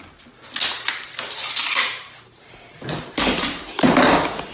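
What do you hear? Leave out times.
Knocks, thumps and scrapes of hand tools on a plywood subfloor.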